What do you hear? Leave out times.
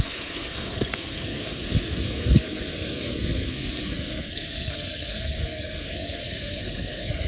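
Heavy rain falling steadily in wind, with a few sharp knocks on the microphone.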